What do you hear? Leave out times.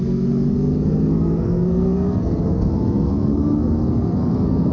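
Aprilia motorcycle engine heard from on board at track speed.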